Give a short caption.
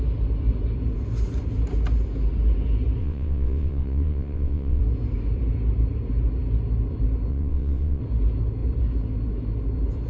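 Steady low vehicle rumble heard inside a waiting car's cabin.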